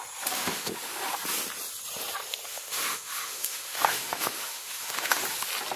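Irregular rustling of leaves, vines and grass stems, with several sharp snaps and knocks, as a wooden-handled spear is jabbed repeatedly into thick undergrowth.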